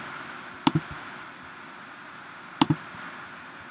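A few sharp computer keystroke clicks over a faint steady hiss: a quick pair about a second in and a single click near three seconds.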